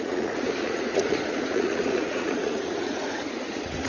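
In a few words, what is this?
stream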